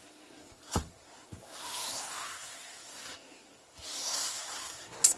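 A tarot deck being handled: a couple of soft taps, then two quiet sliding swishes of cards, the last as the deck is spread out in a fan across a mat.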